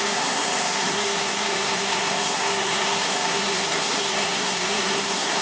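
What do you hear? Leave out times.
Hatz E95 air-cooled diesel engine running at a steady speed.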